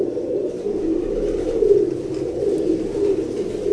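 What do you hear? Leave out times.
Domestic Andhra pigeons cooing continuously, several birds overlapping, with a few short knocks now and then.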